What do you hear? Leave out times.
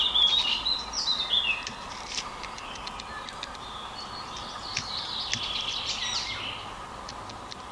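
Birds chirping and chattering in repeated bursts of quick, high calls over a faint steady background hum.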